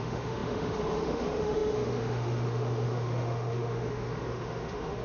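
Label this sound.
fan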